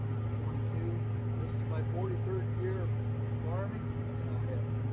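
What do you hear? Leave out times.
Tractor engine running at a steady speed, heard from inside the cab as a low, even drone under a man's talking.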